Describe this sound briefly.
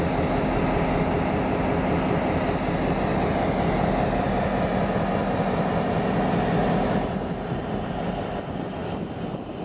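BNSF diesel-electric locomotives, a GP38-2 among them, idling with a steady low engine drone.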